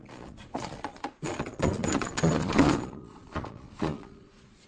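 Loose plastic body panels on a John Deere AMT 600 utility vehicle being handled and worked loose: a string of knocks, clicks and rattles, busiest and loudest in the middle.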